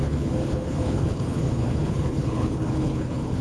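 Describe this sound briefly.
Volvo Olympian double-deck bus heard from inside its passenger saloon while under way: the engine runs steadily, its note shifting now and then, over road noise.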